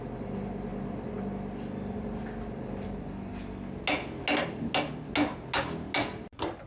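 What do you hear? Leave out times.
Sharp metal-on-metal blows struck at a motorbike's rear axle, in two quick runs.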